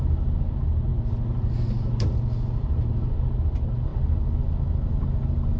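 Semi-truck's diesel engine running with a steady low drone, with a few light clicks over it.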